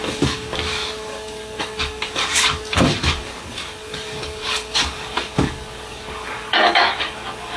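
Irregular knocks, clatter and rubbing as the wooden doors of a CNC router enclosure are opened and things inside it are handled, with the loudest knocks right at the start, around two and a half seconds in and around six and a half seconds in. A steady hum runs underneath.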